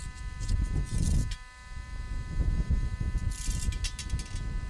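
Heavy steel channel beams being shifted and set down on dirt, with a scrape or clank about a second in and again a little past halfway, over a steady buzzing hum.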